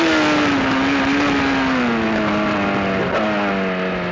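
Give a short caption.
Race superbike engine heard from on board.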